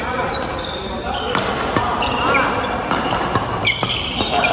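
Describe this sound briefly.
Badminton doubles rally in a large echoing sports hall.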